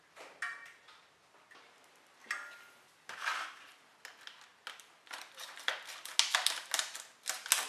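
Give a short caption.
Scissors cutting and crackling open a stiff plastic blister pack holding a new 9-speed bicycle chain, with the chain's metal links clinking as it is handled.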